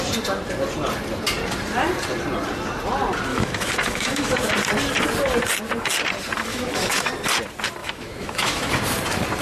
via Spagliardi, Parabiago, Posta
posta (settembre 2007)